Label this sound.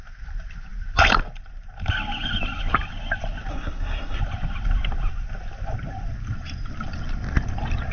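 speargun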